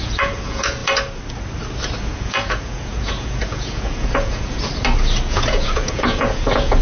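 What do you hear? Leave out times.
Scattered metallic clinks and knocks of hand tools against metal pump-housing parts being worked and handled.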